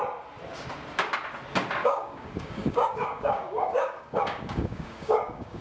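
A dog barking repeatedly: a run of short barks, several in quick succession around the middle, spaced about half a second to a second apart.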